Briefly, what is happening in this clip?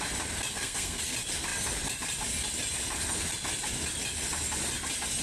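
Freight train of open-top gondola wagons rolling past at close range: a steady rumble of steel wheels on rail with a rapid run of clicks and knocks as the wheelsets cross rail joints.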